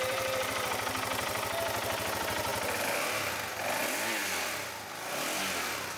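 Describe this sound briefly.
BMW G650GS single-cylinder engine idling steadily.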